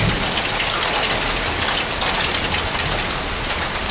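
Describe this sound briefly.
Heavy rain falling steadily outside, a constant patter of many small drops.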